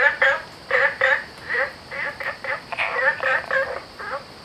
woody house, 埔里鎮桃米里 - Frogs chirping
Frogs chirping, Ecological pool
Zoom H2n MS+XY
3 September 2015, 04:39